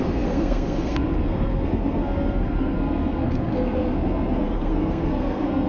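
Steady low rumble inside a Porsche Macan's cabin while driving on a gravel dirt track: tyre and road noise with the engine running underneath.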